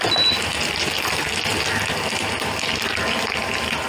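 Grated coconut, curry leaves and mustard seeds frying in hot coconut oil for a tempering: a steady sizzle with scattered small crackles and pops as the coconut is browned.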